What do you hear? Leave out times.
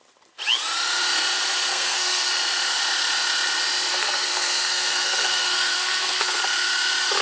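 Corded electric drill with a mixing paddle spinning in a bucket of clay mortar.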